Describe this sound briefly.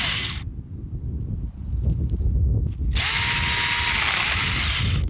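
Saker mini cordless electric chainsaw run in short bursts, its motor whine and chain buzz starting and stopping again and again. The pitch sags and recovers as the chain bites through small saplings and thin fruit-tree branches.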